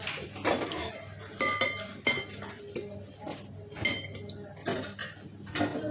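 A metal fork clinking and scraping against a ceramic soup bowl as noodles are stirred and twirled. There are about four sharp, ringing clinks, with softer scrapes between them.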